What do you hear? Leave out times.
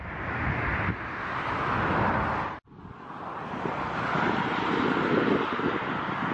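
Boeing 787 jet engines passing overhead on climb-out, a loud roar with whines falling in pitch as it goes away.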